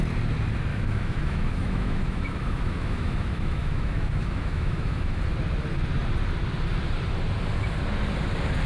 walking in the Songjiang Rd.., Traffic Sound, toward to Minzu E. Rd., Binaural recordings, Zoom H4n+ Soundman OKM II
Taipei City, Taiwan, 20 January 2014, ~15:00